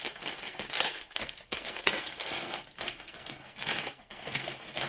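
Clear plastic accessory bag crinkling and rustling as hands pull it open, in irregular bursts of sharp crackles.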